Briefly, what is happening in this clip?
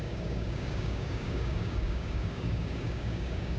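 Steady low rumble of a car's engine and tyres on the road, heard from inside the moving car's cabin.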